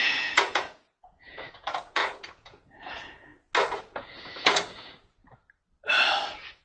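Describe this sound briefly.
Handling and rustling noise from a camera on a tripod being picked up, carried and set down, in about five short bursts.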